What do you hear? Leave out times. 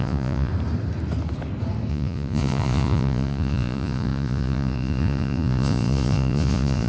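Double-stack intermodal well cars rolling past: a steady heavy rumble of steel wheels on rail.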